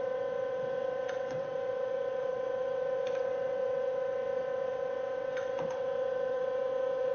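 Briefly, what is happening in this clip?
Doall D-6 hydraulic surface grinder running with its spindle and hydraulics on and the table feeding back and forth: a steady hum with one strong tone and several fainter ones above it.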